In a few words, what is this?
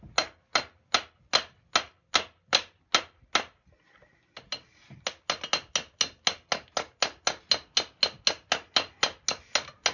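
hammer on anvil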